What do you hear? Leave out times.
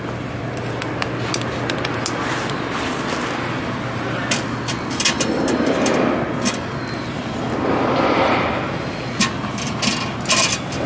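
Wood fire crackling in the stainless-steel firebox of a Winnerwell Nomad View tent stove, with scattered sharp pops, while split logs are pushed in by hand, knocking and scraping against the steel. A steady low hum runs underneath.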